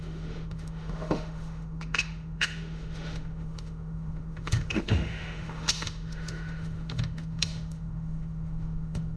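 Scattered metal clicks and taps as an AR-15 castle nut is threaded onto the buffer tube over the end plate and tightened down, with a steady low hum underneath.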